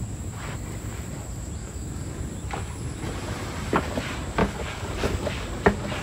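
Footsteps on concrete steps: a few separate taps and scuffs about a second apart, louder in the second half.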